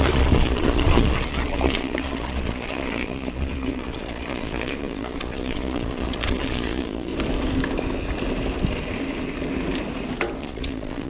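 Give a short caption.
Mountain bike riding a singletrack trail, heard from a camera on the bike or rider: steady wind rumble on the microphone and tyre noise, with scattered sharp clicks and rattles over the bumps.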